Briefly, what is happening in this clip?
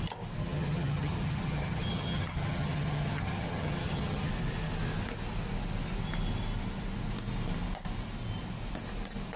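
Steady low background rumble, with a few sharp clicks.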